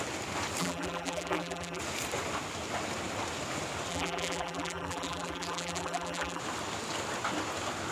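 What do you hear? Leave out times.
Steady rain falling.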